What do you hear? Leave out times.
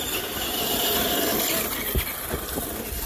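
Traxxas Slash 2WD electric RC short-course truck driving on dirt: its motor and drivetrain whine, rising and falling in pitch as it speeds up and slows. Scattered knocks come as it bounces.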